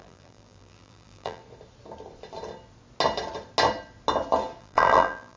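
Kitchenware clinking and knocking while fruit is prepared: a series of sharp clinks of dishes and utensils, each with a short ring, mostly in the second half, the loudest about four and a half seconds in.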